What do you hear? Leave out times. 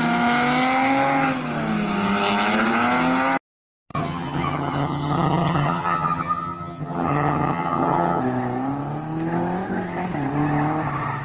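Drift car engine revving up and down hard while its rear tyres squeal through a slide.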